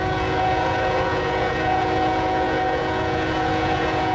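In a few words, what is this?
train horn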